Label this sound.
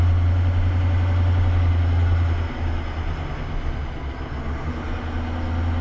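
bus engine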